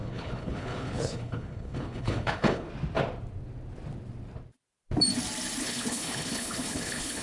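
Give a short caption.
Kitchen tap running water into a sink.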